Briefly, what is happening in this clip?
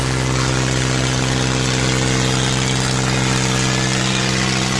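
Eicher and John Deere tractors' diesel engines held at full throttle under heavy load as the two tractors pull against each other in a tug-of-war, a steady loud drone.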